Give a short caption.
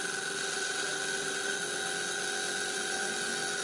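Handmade DC electric motor with a magnet rotor and a brush-and-commutator, running at a steady speed with a continuous whir made of several steady pitches.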